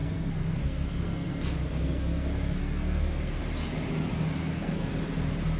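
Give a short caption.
A motor vehicle's engine running nearby, a steady low hum with rumble, heard as street traffic. Three short faint clicks come at intervals over it.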